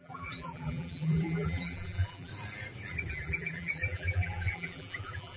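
Field ambience: small birds chirping in quick, scattered series, densest in the middle, over a steady high insect drone and a low rumble.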